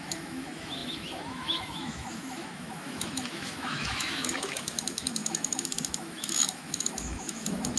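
Fishing reel ratchet clicking while an arapaima is played on the rod: scattered ticks, then a quick run of clicks about five seconds in that speeds up. Faint bird chirps behind.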